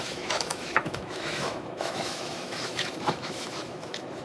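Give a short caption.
Soft rustling and small taps of a picture book's paper pages being handled and turned by a small child's hands, with a few brief clicks scattered through.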